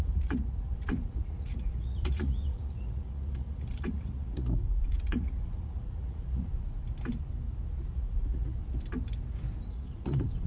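Scattered sharp clicks and knocks, about a dozen at uneven intervals, of tools and fuel-line fittings being handled, over a steady low rumble.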